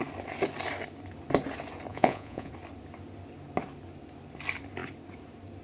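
Wooden spoon stirring a thick cream cheese and butter mixture in a plastic mixing bowl, with scattered sharp clicks and knocks of the spoon against the bowl, most of them in the first half.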